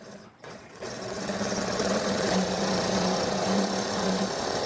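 Industrial high-speed lockstitch sewing machine starting up about a second in and running steadily at speed, stitching a folded bias-tape strap through a binder foot.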